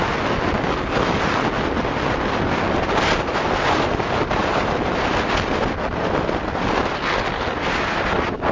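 Loud wind buffeting on the microphone of a camera mounted on a moving dirt bike, with the bike's engine running underneath.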